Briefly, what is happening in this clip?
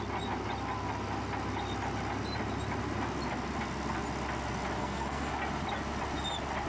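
Shantui DH17C2 bulldozer's diesel engine running steadily under work with a dense, rapid rattle.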